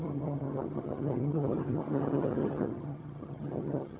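Men talking, words not clear, over a steady low rumble of vehicle noise.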